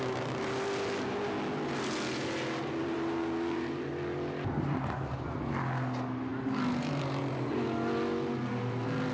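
Several GT race cars' engines running hard past a corner, more than one at once, their notes stepping up and down in pitch through gear changes.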